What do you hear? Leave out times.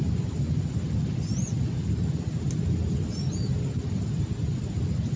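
Open-air ambience at a river-mouth shore: a steady low rumble.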